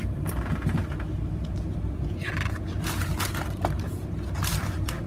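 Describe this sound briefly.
Paper and cardboard rustling and scraping in irregular bursts as a glossy magazine is lifted out of a subscription box and set down over tissue and crinkle-paper filler.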